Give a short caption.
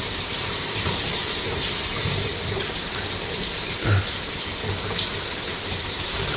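Water running into a kitchen sink and down its PVC drain and trap, a steady hiss. A few sharp knocks on the pipes or cabinet.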